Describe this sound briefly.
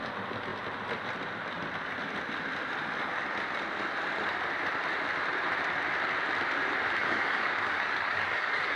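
Model railway express train running on the track.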